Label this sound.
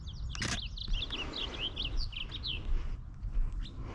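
songbird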